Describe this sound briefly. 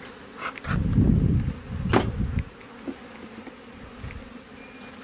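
Honeybees buzzing steadily around an open hive, a dense hum from the many bees on the frames and excluder.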